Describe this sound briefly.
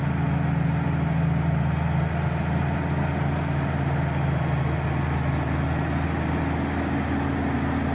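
Shantui SD16 crawler bulldozer's diesel engine running steadily under load as the blade pushes wet mud.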